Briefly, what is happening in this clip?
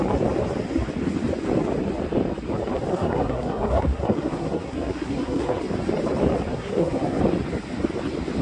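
Wind rumbling on the microphone over the sound of surf breaking on the shore: a loud, continuous, unsteady roar.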